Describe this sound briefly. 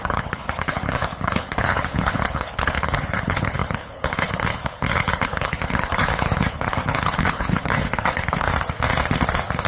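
Fireworks going off.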